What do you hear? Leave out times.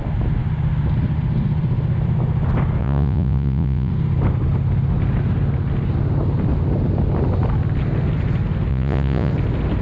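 Motorcycle engine running at a steady road speed, a continuous low drone, with wind rushing over the microphone.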